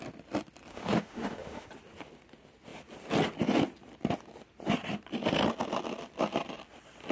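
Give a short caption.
Pocket knife slitting and scraping along the packing tape of a cardboard shipping box, with bursts of tape tearing and cardboard rubbing.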